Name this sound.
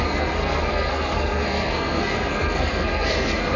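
diesel locomotive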